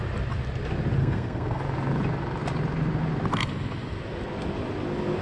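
Motor vehicle engine running steadily in street traffic, a low continuous rumble, with a brief sharp clatter about three seconds in.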